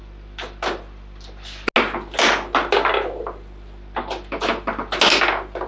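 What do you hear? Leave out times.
Table football in play: plastic figures striking the ball and the rods knocking against the table make a run of irregular sharp knocks and clacks.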